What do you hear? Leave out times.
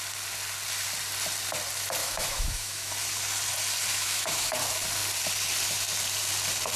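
Beef, onion and mushroom stir-fry sizzling in a nonstick pan as a wooden spatula stirs it, with several sharp knocks of the spatula against the pan.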